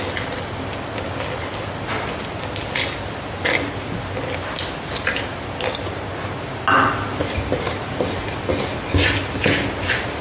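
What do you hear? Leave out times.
Light scattered clicks and taps of hands working wheat flour in an aluminium pot.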